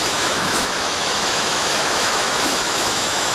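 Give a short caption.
Steady, loud rush of airflow over the microphone of a Mobius action camera riding on a glider in flight.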